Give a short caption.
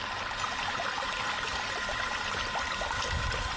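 Water pouring and splashing from the hose of a miniature electric water pump onto a hard model surface. Under it the pump motor runs with a steady thin whine.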